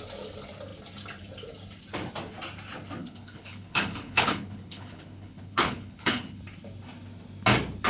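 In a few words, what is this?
tea glasses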